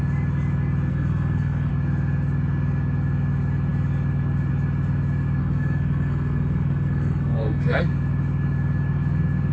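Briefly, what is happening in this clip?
Steady low drone of an idling diesel truck engine heard inside the cab.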